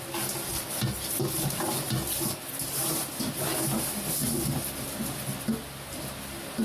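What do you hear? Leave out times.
Hands rubbing coarse salt over a raw whole chicken in a stainless steel bowl: irregular wet, gritty scraping and squelching, with many small clicks and knocks against the metal bowl.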